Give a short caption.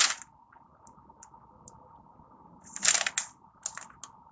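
A kitchen knife cutting through soft cookie dough, scraping and tapping against a wax-paper-lined wooden board.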